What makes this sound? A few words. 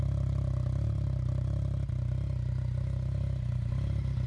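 motorcycle exhaust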